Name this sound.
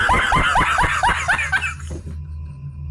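laughter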